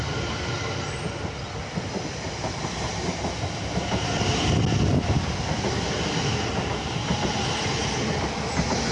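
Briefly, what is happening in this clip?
Class 720 Aventra electric multiple unit pulling away from the platform and gathering speed. Its traction motors give a whine that rises in pitch, and the whole sound grows steadily louder.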